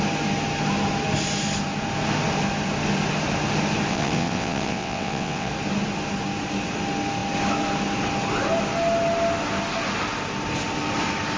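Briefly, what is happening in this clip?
HOMAG Optimat BOF CNC woodworking machining centre running, with a steady whine of two close tones that drops out and comes back over a continuous hiss.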